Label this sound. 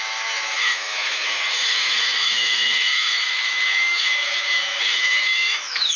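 circular saw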